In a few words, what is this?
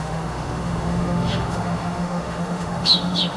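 songbird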